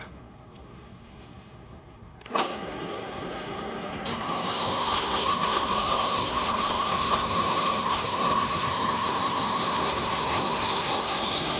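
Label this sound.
band saw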